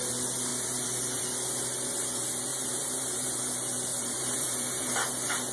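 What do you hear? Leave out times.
Spray foam gun hissing steadily as insulating foam is sprayed onto a corrugated metal wall, over a steady machine hum, with a few short clicks along the way.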